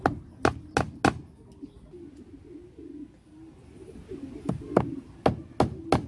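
Claw hammer driving nails through a bicycle tyre into the rim of a plywood wheel: about five quick metal-on-metal strikes, a pause of about three seconds, then another run of about six strikes.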